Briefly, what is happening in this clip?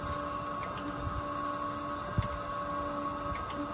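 Okamoto ACCUGAR 124N hydraulic surface grinder running: a steady machine whine.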